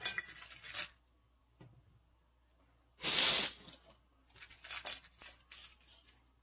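Cut garlic chives rustling against a glass bowl as they are handled and spread by hand, in short bursts, the loudest about three and a half seconds in.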